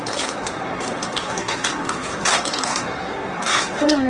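Chocolate bar wrapper being opened by hand: soft, scattered crinkling and ticking of the wrapping, with one louder crackle about two and a half seconds in.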